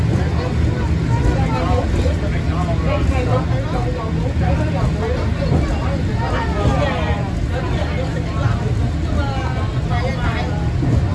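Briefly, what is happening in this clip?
Steady low rumble of a Peak Tram funicular car running on its track, heard from inside the car, with passengers talking over it throughout.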